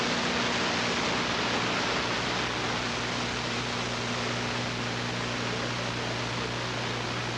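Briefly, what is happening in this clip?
Steady, even hiss with a low constant hum underneath, unchanging throughout.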